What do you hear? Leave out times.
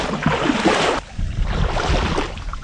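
Footsteps wading through shallow water and soft mud, sloshing in two long swishes, over a steady low wind rumble on the microphone.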